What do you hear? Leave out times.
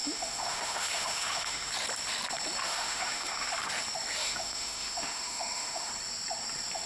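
Light clicks and rustles of a nylon gill net and pebbles as fish are picked out of it, over a steady high insect drone.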